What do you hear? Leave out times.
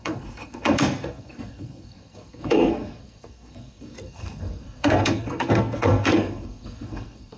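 Sheet-metal knocks and rattles as a car's floor patch panel is handled and clamped along the rocker.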